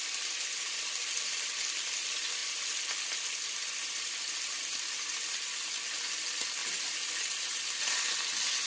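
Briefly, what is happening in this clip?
Pork chops sizzling in oil in a frying pan as they brown toward golden, with small clicks and scrapes of a wooden utensil turning them.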